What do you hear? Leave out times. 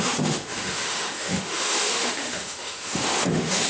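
Cardboard box flaps and polystyrene foam packing being handled and pulled about: scraping and rubbing noise with several knocks.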